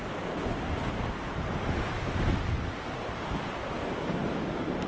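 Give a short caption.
Whitewater rapids heard from a kayak running them: a steady, loud rush of churning river water.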